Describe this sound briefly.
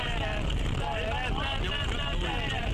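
Voices singing loudly, with drawn-out held notes, over the steady low rumble of a moving bus.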